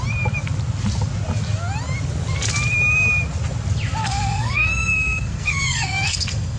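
Baby long-tailed macaque crying: a string of high, thin calls that slide up and down in pitch. A long held cry comes about two and a half seconds in, and quick wavering cries come near the end.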